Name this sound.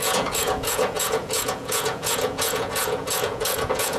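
ratchet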